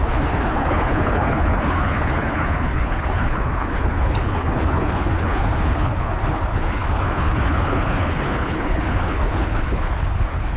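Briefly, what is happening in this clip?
Road traffic heard from a moving bicycle, with wind rumbling on the microphone.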